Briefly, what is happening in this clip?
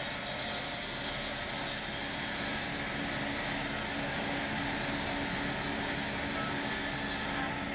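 Carriage-fed circular sawing machine running steadily, its spinning saw blade and drive giving a continuous mechanical noise with several steady hums and whines.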